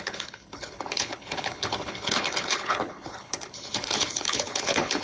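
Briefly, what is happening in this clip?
Handling noise of unboxing a laptop: the thin protective paper sheet rustling and crinkling, with irregular light taps and scrapes from the box as the laptop is lifted out.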